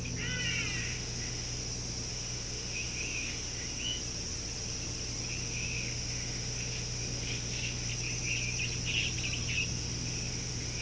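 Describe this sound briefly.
Outdoor ambience.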